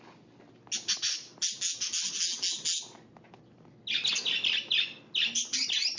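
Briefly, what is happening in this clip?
Pet budgerigars (parakeets) chirping.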